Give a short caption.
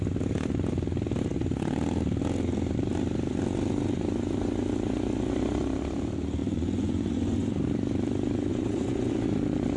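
Off-road dirt bike engines running steadily while riding along a rocky, muddy trail, the pitch rising and falling a little with the throttle.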